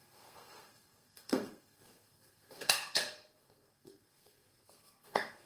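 Tire irons clanking against an aluminum dirt bike rim while a tire is levered back onto the wheel: a few sharp metallic knocks and clinks, about one and a half seconds in, a louder cluster around two and a half seconds in, and one more near the end.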